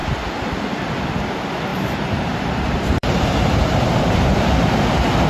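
Ocean surf breaking and washing up the shore, a steady rushing noise. It cuts out for an instant about two and a half seconds in and comes back a little louder.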